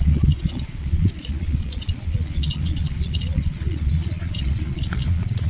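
A horse grazing: grass tearing and crunching between its teeth as it chews, a run of small irregular crackles over a low rumble.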